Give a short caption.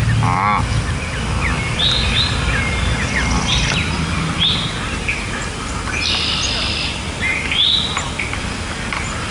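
Canada geese honking, a handful of separate calls spread out over the stretch, with short high-pitched chirps in between.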